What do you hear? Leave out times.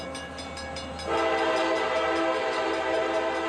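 A CSX SD40-2 diesel locomotive's air horn blowing the grade-crossing signal, several notes sounding together as a chord.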